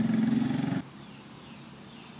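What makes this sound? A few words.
engine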